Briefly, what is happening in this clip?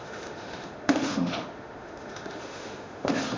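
Metal ladle working boiling milk tea in a copper saucepan: scooping, pouring back and stirring.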